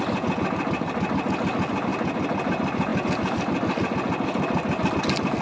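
Small outrigger fishing boat's engine running steadily with a fast, even pulsing beat.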